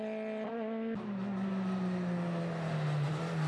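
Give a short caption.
Peugeot 208 rally car's engine revving hard through corners, the pitch climbing and dropping as it accelerates, shifts and lifts off, with a long falling pitch as it passes close by. Several separate passes follow one another, each breaking off abruptly.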